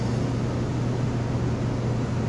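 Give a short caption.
Steady low hum of commercial kitchen machinery.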